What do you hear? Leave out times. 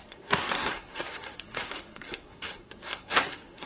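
Brown kraft wrapping paper crinkling and rustling in irregular bursts as a cat paws and pushes through it in a cardboard box.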